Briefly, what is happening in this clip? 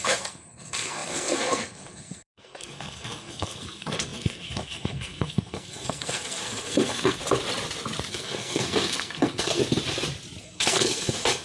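Scattered clinks, knocks and scrapes of metal buckets and a shovel handling wet concrete.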